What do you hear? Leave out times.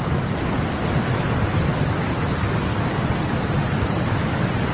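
Muddy floodwater rushing down a river channel in churning standing waves, a steady, loud roar of water.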